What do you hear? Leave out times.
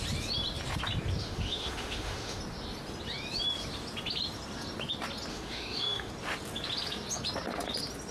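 A flock of European goldfinches chirping and twittering in many short high notes.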